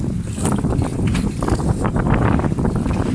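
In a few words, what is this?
wind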